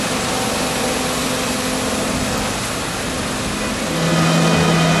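Small Toyota hatchback's engine idling in a parking garage, a steady hum that grows louder about three and a half seconds in.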